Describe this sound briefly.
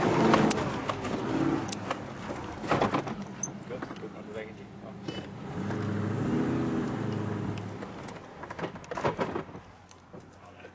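Range Rover Classic's V8 engine running at low speed off-road, heard from inside the cabin, with frequent knocks and rattles as the vehicle bounces over rough ground.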